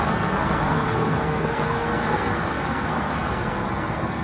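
Steady road traffic noise, an even rumble and hiss with no distinct events.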